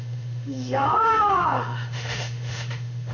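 A boy's drawn-out shout of "Yeah!", rising then falling in pitch, over a steady low hum. A few brief rustles follow.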